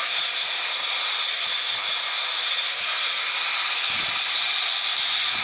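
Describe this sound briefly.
Baseus A3 cordless car vacuum running in blower mode: a steady high motor whine over a loud rush of air.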